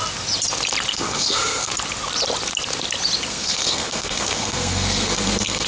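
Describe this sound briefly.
A man gulping vodka straight from a half-litre glass bottle in one long swig, with faint glugs and small scattered clicks.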